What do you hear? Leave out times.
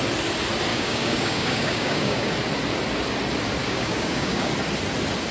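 Lionel O-gauge model trains running on metal three-rail track.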